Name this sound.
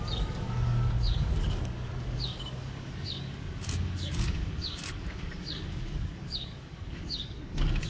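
traffic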